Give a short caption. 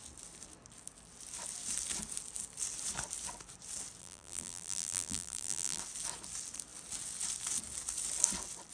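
Crinkly rustling of stiff, flat tape yarn being worked with an aluminium crochet hook in single crochet, the yarn pulled through and drawn tight stitch after stitch.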